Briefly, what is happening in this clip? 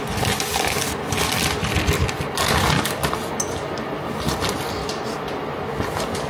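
Zip-top plastic bag rustling and crinkling as it is handled and marinated pork skewers are slid into it.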